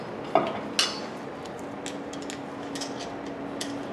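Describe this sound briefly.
Scattered light metallic clicks and clinks.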